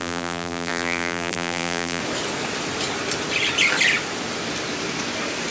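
Short high-pitched animal squeaks or chirps: a faint one about a second in, then a louder cluster around three to four seconds in.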